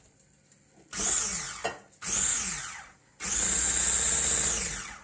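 Electric hand mixer whisking thick cake batter in a bowl, switched on in three bursts, the last one the longest. Each burst falls in pitch as it dies away.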